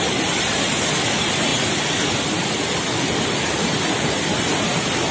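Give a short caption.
Fast-flowing stream water rushing steadily past collapsed concrete bridge rubble.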